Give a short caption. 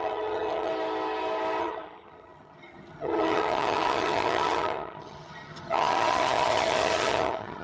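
CSX freight locomotive's multi-chime air horn sounding a series of long and short blasts at a grade crossing, over the low rumble of the diesel locomotives. The last few blasts are the loudest as the lead unit passes close.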